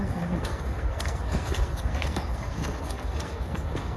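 Footsteps of a person walking on a paved path, about two steps a second.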